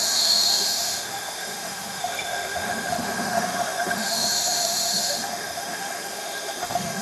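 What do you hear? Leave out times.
Scuba diver breathing through a regulator underwater.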